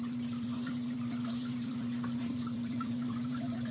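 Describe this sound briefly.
A steady, unchanging low electrical hum, with faint trickling and dripping water over it.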